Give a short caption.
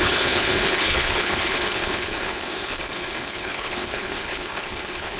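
MIG welding arc from a Millermatic 255 running 0.035 wire under 75/25 shielding gas on 3/8-inch plate.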